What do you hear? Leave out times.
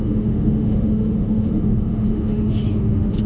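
A 2001 BMW 540i's V8 engine running with road noise heard from inside the cabin while driving, a steady low drone.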